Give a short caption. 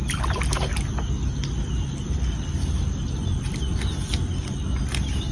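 Shallow floodwater sloshing and splashing as a man wades and handles a bamboo-poled scoop net.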